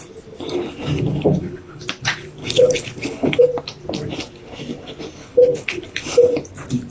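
Fingertips rubbing and patting a gritty facial scrub with bamboo microgranules over damp skin: soft wet squelches and clicks, with a few sharper wet smacks in the second half.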